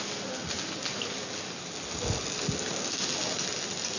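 Gentle, steady sizzle of a John Dory fillet frying skin-side down in olive oil over moderate heat, with a couple of faint knocks about halfway through.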